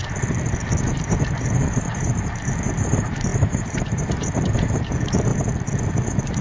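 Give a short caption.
Amrit Bharat Express train running, heard from on board: a steady rumble with continual irregular rattling.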